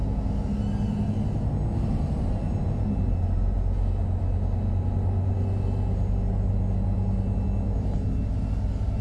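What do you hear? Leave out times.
Cabin noise aboard a moving Mercedes-Benz O-500MDA city bus: a steady low engine and road rumble whose pitch shifts as the engine revs change.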